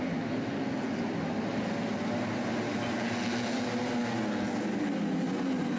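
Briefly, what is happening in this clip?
Several tuned 125cc four-stroke underbone racing motorcycles running at high revs, their engine notes rising and falling as they accelerate, shift and pass.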